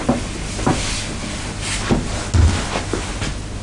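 A few faint, scattered clicks and knocks over quiet room tone, the loudest a soft thump about two and a half seconds in.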